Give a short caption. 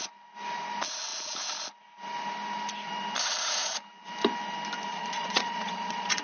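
Wire-feed (MIG) welder crackling steadily in short runs on a steel frame tab, each run broken off by a brief silence.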